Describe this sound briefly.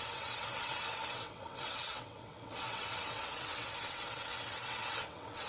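Oxy-fuel cutting torch hissing steadily as it cuts away steel on an old hydraulic cylinder's rod end pin supports, the hiss briefly dropping out several times.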